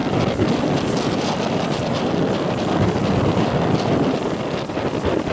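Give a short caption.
Strong storm wind buffeting the microphone over the steady rush of heavy surf breaking against and washing over a stone harbour breakwater.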